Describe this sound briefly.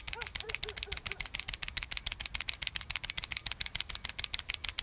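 Retractable ballpoint pen clicked over and over with the thumb: two short quick runs and a few single clicks.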